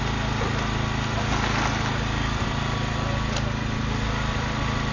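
Small engine of a hydraulic rescue-tool power unit running steadily at a constant speed, with a faint click about three and a half seconds in.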